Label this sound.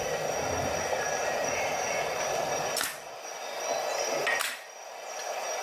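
multitool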